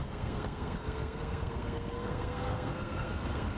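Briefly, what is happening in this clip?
Motorcycle engine heard from the rider's helmet camera under a steady rush of wind.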